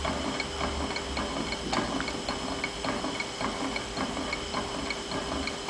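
Small Ross-yoke Stirling engine running steadily, its flywheel and yoke linkage making an even, light ticking about three times a second.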